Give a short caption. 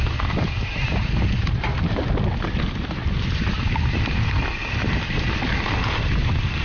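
A mountain bike riding over a dirt singletrack, with constant wind buffeting the microphone. Tyres run over dirt and dry leaves, and the bike rattles with short knocks over bumps.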